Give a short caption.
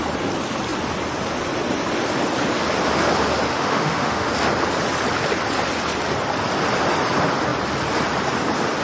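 Rough cyclone surf breaking on the shore.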